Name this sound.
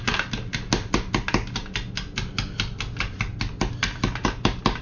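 knife chopping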